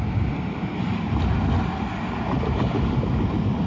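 A car driving close by at a road intersection, its engine and tyre noise swelling as it nears, mixed with wind buffeting the microphone.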